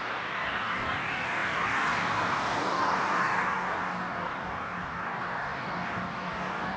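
Boeing 747's four jet engines at takeoff power: a steady rushing jet noise that swells to a peak about two and a half seconds in and then eases back.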